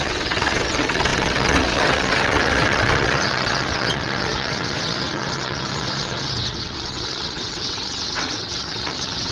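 A dense chorus of many sparrows chirping at once as they settle into a thick bush to roost at dusk. A low rumble runs underneath and fades about two-thirds of the way through.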